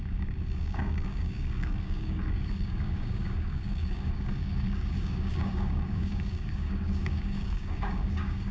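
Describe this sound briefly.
Heavy farm machinery's diesel engine running steadily on the road, a loud constant low rumble with wind on the microphone and occasional rattles and knocks from the machine.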